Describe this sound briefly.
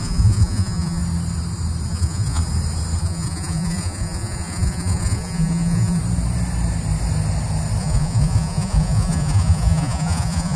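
A 2003 Mercedes-Benz SL500's V8 idling steadily, with a steady high insect sound in the background.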